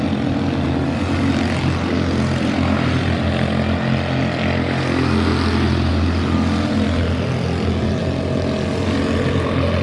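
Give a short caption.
Several quarter midget race cars' small single-cylinder engines running at racing speed. The buzz is steady and loud, its pitch rising and falling as the cars lap and pass close by.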